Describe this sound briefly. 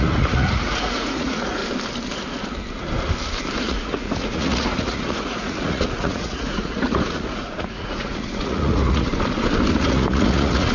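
Mountain bike descending a dirt singletrack at speed: wind rumbling on the camera microphone, with tyre noise on dirt and the bike rattling over bumps.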